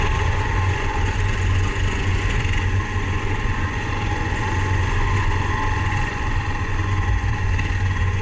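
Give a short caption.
ATV (quad bike) engine running steadily as the quad is ridden, heard from on board, with a constant low rumble.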